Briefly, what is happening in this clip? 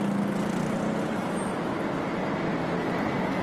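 Steady city street noise of road traffic.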